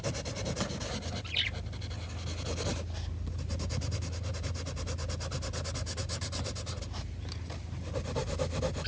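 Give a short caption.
Wooden graphite pencil shading on paper: continuous quick back-and-forth scratching strokes, broken by a few short pauses where the pencil lifts off.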